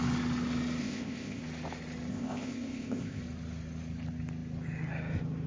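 Toyota Corolla XRS's 2ZZ inline-four engine idling steadily while it warms up with its cooling system being bled of air. The hum drops in level between one and two seconds in, then holds steady.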